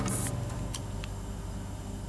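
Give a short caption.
Drinks vending machine humming steadily and low.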